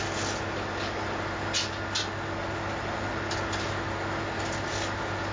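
Tugboat engine running steadily under load, a constant low drone heard inside the wheelhouse as the tug pushes to hold a barge against the swell. A scattering of short sharp clicks and knocks sounds over it.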